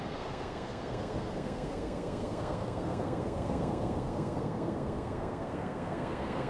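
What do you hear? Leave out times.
Small waves breaking and washing up over a sandy beach.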